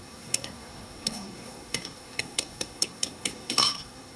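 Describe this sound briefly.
A metal fork beating egg and milk in a ceramic bowl, clinking against the bowl's side.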